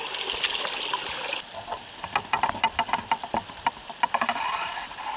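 Water trickling over stones in a shallow creek, then from about two seconds in a run of sharp, irregular clicks and knocks of stones underfoot as someone picks their way up the stony creek bed.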